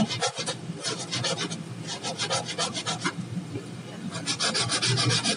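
A clove rubbed back and forth on a small wet rubbing stone with saffron and water, grinding them into a paste: quick, evenly paced rasping strokes, dropping away twice for about a second.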